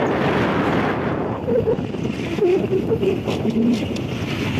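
Wind rushing over the microphone of a moving vehicle, with road and engine noise underneath; the rush is loudest in the first second or so and eases a little after.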